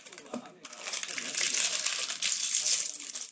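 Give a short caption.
Foil wrappers of Bowman Draft baseball card packs crinkling in repeated bursts as the packs are handled and torn open.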